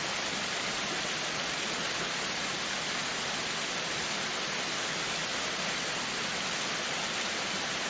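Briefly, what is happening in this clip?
Waterfall: a steady, even rush of falling water with no distinct splashes or breaks.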